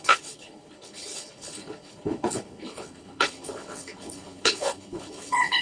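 Cutlery clicking and scraping on plates at a meal table, in scattered sharp clicks. Near the end comes a short, high-pitched wavering call that falls in pitch.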